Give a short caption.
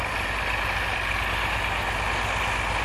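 ALCO RS-32 diesel locomotive with its V12 ALCO 251 engine running as it hauls a freight train past, with regular clicking from the wheels over the rails.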